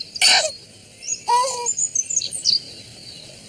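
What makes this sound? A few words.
birds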